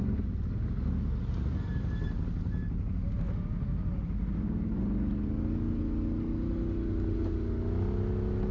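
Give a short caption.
Can-Am Renegade XMR 1000R's V-twin engine running through an SLG Sniper Series slip-on exhaust while riding.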